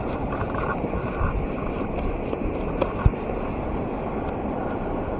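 Steady rush of a fast-flowing river, with a sharp knock a little over two and a half seconds in.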